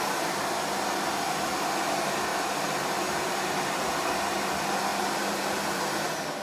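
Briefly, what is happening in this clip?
Miele Boost CX1 bagless canister vacuum running steadily while its Parquet Twister floor nozzle is pushed over a tiled floor.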